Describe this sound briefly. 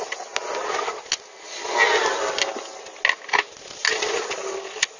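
Douglas fir blocks and wooden dowels being handled and set down on a board: a dozen or so sharp wooden clicks and knocks at irregular intervals, with a few short sliding scrapes between them.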